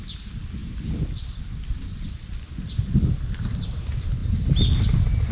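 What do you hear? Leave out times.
Footsteps of someone walking with a handheld camera.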